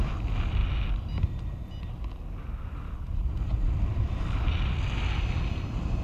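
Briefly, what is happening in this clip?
Airflow buffeting the microphone during paraglider flight: a steady low rumble.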